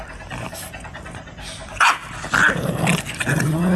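Two French bulldogs play-fighting: a sharp bark about two seconds in, a second shorter yap just after, then a drawn-out growl near the end.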